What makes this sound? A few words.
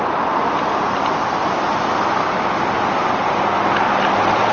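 fire truck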